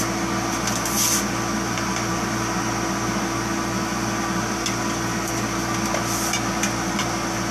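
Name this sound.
frying pan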